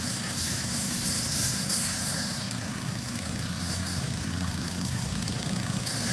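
A steady low mechanical hum under a high hiss that comes and goes, with no clear splashes or reel clicks.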